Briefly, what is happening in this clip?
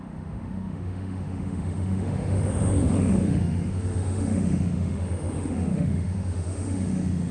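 Class 220/221 Voyager diesel multiple unit approaching and passing.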